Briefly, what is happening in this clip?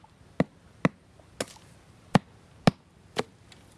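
A wooden stick hammering a wooden stake into the ground.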